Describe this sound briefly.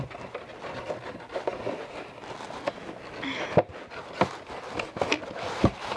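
Cardboard and plastic packaging of a trading-card collector's box being handled and opened, with irregular rustling, crinkling and sharp clicks and taps.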